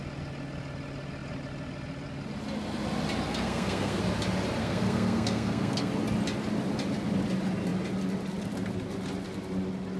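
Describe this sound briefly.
Fendt tractor's diesel engine idling.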